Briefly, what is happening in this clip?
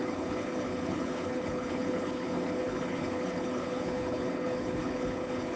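Inoue Seisakusho three-roll mill running: a steady mechanical drone with a constant hum from its drive as the steel rolls turn.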